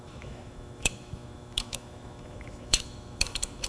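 Scattered sharp metallic clicks of a socket nut driver on the steel flange bolts of a back pressure regulator's upper housing as they are tightened, with several clicks close together in the second half.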